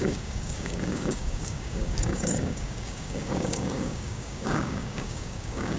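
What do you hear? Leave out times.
A puppy and a larger dog growling in play while tugging on a plush toy between them, in many short irregular bursts.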